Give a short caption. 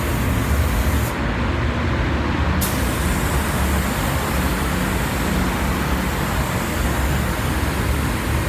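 Gravity-feed paint spray gun hissing as compressed air atomises paint onto a car's hood, over a steady low rumble.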